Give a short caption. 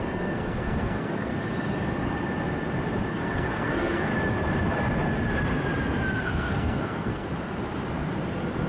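Airbus A330 jet engines after landing, during rollout and slowing on the runway: a steady jet noise.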